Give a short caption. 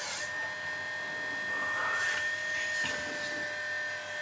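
1/12-scale RC excavator's drive motor whining steadily while its boom and bucket are worked by radio, the pitch stepping slightly as the load changes, with a few short hissing surges.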